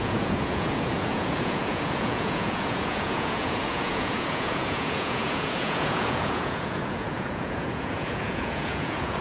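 Ocean surf breaking and washing through the shallows, a steady rush that swells a little about four and a half to six and a half seconds in.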